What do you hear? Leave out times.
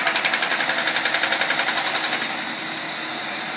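Hydraulic breaker on a backhoe hammering pavement with rapid, steady blows.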